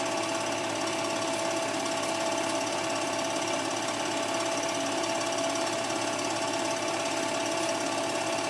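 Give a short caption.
Cine film projector running: a steady mechanical whir with a constant tone over it.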